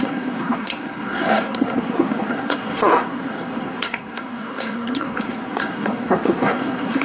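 Close-miked chewing of sticky glutinous rice balls coated in chocolate sauce: short wet mouth clicks and smacks, with one louder bite about three seconds in.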